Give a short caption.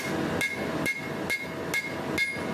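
Hand hammer striking a pattern-welded sword blade on the anvil while it is forged: three runs of blows, each about seven or eight long, the anvil ringing after the strikes in the first two runs and the last run lighter and quicker. Under them is a steady blowing noise from the forge.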